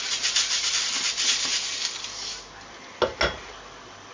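Granulated sugar pouring from a glass into a paper bag, a grainy hiss for about two and a half seconds as excess sugar is tipped back out. Then a couple of knocks as the glass is set down on a kitchen scale, and a louder knock near the end.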